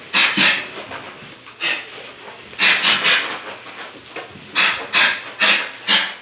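A man's sharp, hissing breaths forced out with his punches while shadowboxing, coming in quick clusters of two to four.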